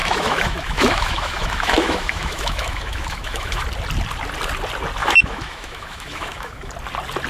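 Water lapping against rocks and wind buffeting the microphone, with one sharp click about five seconds in.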